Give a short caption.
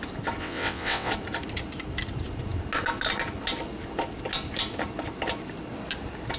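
Steel lug nuts clinking in light, scattered clicks as they are threaded by hand onto the wheel studs.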